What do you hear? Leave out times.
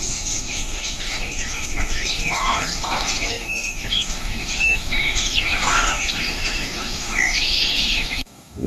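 Many birds chirping and calling in a dense chorus of short chirps and trills over a steady background hiss.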